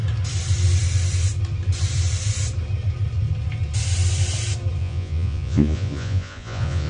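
Three short hissing bursts of water being added to shaving lather, each about a second long, over a steady low hum.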